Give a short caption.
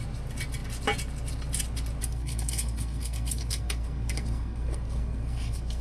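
Socket wrench and metal fasteners clinking and tapping while nuts and lock washers are tightened on a bathroom exhaust fan motor's metal mounting plate.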